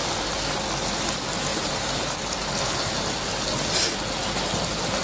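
Onion-tomato pepper masala sizzling steadily in oil in a pan while halved boiled eggs are laid into it, with one faint click about four seconds in.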